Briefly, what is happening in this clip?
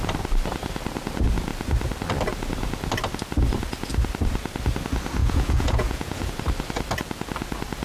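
Scattered clicks, taps and knocks of hands working on a car's plastic interior trim and light fittings.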